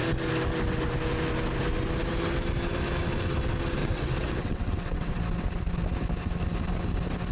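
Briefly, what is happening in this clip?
Snowmobile engine running steadily under way, its pitch wavering a little, over a rushing noise.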